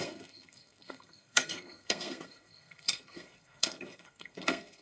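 A metal spoon stirring thick chicken curry in a metal pot, knocking and scraping against the pot about once a second, with wet squelching of the gravy.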